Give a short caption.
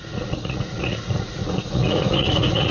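Multi-tube propane gas burner for a 5-inch gauge miniature steam locomotive, burning with a blue flame.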